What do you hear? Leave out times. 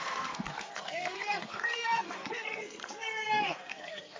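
Indistinct shouting and calling from many players and sideline spectators at a youth soccer game, voices overlapping.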